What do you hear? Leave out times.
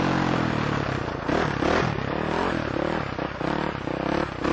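KTM 450 single-cylinder four-stroke dirt bike engine revving up and down repeatedly while riding over rough dirt, with clattering knocks throughout.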